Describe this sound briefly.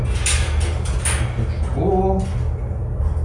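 Wire parrot cage being handled.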